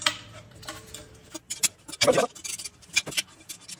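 Small metallic clicks and ticks of an Allen wrench and steel screws being snugged into the aluminum table's center-post bracket, some with a brief faint ring. A short, louder rub of hands on metal comes about halfway through.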